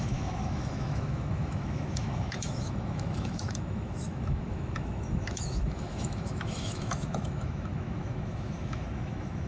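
Traxxas TRX-4 RC crawler inching over dried clay clods: scattered small clicks and crunches over a low steady rumble.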